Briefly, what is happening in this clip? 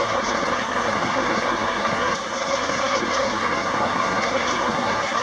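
Cummins M11 inline-six diesel engine of a 1998 International Paystar 5000 mixer truck idling steadily, with a constant whine over the engine note.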